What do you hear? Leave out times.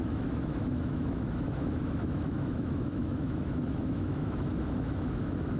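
Motorcycle cruising at steady speed: wind rushing over the camera microphone mixed with engine and tyre noise, without letup.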